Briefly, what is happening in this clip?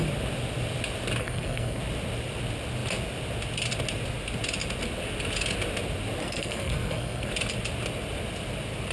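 Ratchet torque wrench clicking in short, irregular bursts as a spark plug is tightened into the cylinder head, over a low steady hum.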